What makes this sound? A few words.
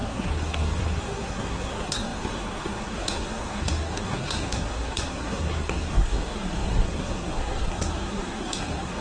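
keyboard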